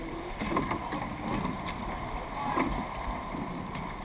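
Surf boat being rowed at sea: water rushing and wind on the microphone, with soft oar strokes about every two seconds.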